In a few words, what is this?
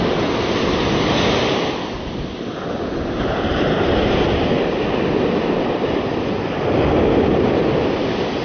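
ocean waves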